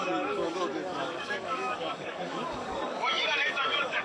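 A crowd of people talking over one another, with one voice rising louder shortly after three seconds in.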